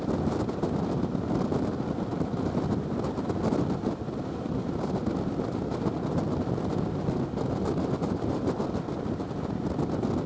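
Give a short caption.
Steady wind rushing over a microphone held out of the window of a fast-moving passenger train, over the constant rumble of the coaches running along the track.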